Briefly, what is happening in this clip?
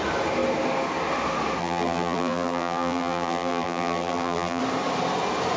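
Amusement-park ride vehicle running along its track in the dark: a steady rumble and rattle of wheels on rail, with some thin steady tones over it.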